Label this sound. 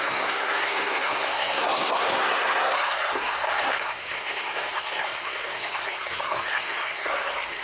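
ocean waves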